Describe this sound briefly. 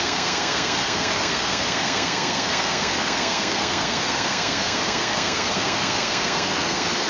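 Steady rush of water from a stream running through a rocky gorge, an even hiss that does not change.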